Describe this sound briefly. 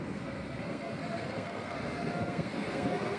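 ÖBB Taurus class 1216 electric locomotive pulling away with a passenger train: a smoothly rising whine from its traction electrics over the growing rumble of wheels on the rails.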